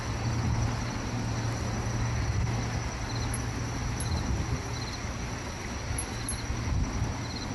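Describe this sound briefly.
Insects chirping faintly in short repeated trills, over a low steady rumble.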